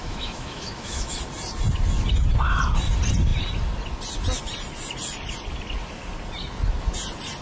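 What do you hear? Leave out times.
Wild birds chirping and calling.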